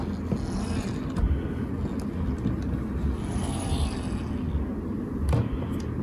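Hands handling a plastic robot cat's body and limbs on a wooden tabletop: soft rubbing and scraping, a sharp plastic knock about five and a half seconds in, and two lighter clicks near the end. The hand-moved joints give no motor or gear sound.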